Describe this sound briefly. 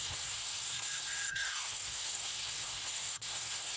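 A steady high hiss.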